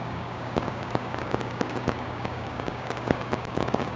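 The last held organ notes cut off at the very start, then faint, irregular clicks and ticks, about four or five a second, over a low steady hum.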